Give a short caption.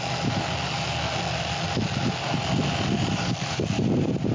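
Electric sheep-shearing machine running steadily, its handpiece comb and cutter clipping through a sheep's fleece.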